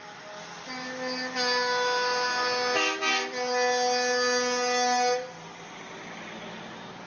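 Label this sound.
air horn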